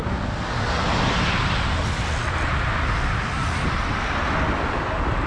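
City street traffic: cars driving past on a wide road, a steady wash of tyre and engine noise with a low rumble.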